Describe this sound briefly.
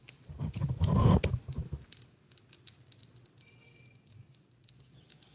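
Small clicks, taps and rustles of tiny dishes, a toothpick and soft miniature food being handled and plated.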